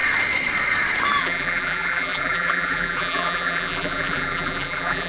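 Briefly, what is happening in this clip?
Outdoor ambience: a steady high-pitched drone that slowly fades.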